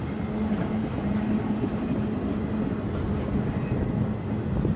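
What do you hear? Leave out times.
Freight cars (spine flatcars and tank cars) rolling slowly past on steel wheels: a steady rumble and clatter from the wheels on the rails.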